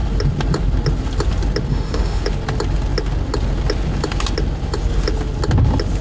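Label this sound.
turn signal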